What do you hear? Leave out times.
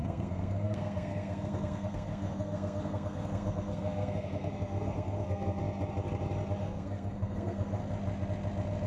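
Arctic Cat Jag 440 snowmobile's two-stroke twin engine running under way, its pitch dropping and climbing back several times as the throttle is eased off and opened again.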